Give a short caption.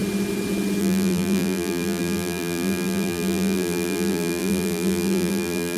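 Raw wideband plasma wave waveform from Voyager 2's plasma wave instrument near Neptune, played as audio.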